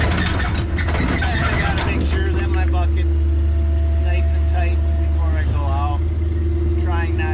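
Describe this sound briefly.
Kobelco excavator's diesel engine running steadily under load, heard from inside the cab, with hydraulic whine rising and falling as the boom and bucket move. Scattered clanks and scrapes come from the bucket working broken concrete and dirt.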